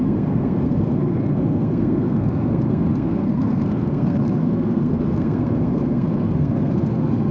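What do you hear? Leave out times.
Airliner cabin noise at cruise: the jet engines and rushing airflow heard from a window seat as a loud, steady low rumble that does not change.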